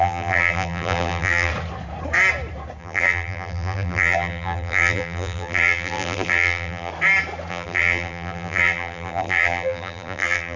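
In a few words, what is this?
duck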